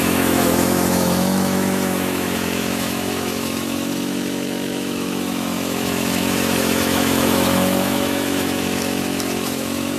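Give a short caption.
Petrol walk-behind lawn mower running while cutting tall, overgrown grass, its engine pitch dipping and recovering as it bogs under the load.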